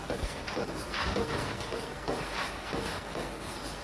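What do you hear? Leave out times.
A stylus tapping and scratching across the glass of an interactive display board as words are handwritten.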